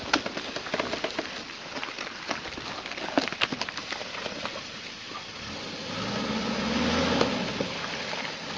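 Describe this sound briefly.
Suzuki Jimny off-roader crawling close by through brush and ruts: crackling and snapping of twigs and dirt under the tyres and body.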